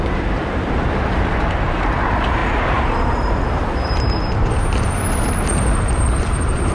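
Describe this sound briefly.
Steady city road traffic heard from a moving bicycle.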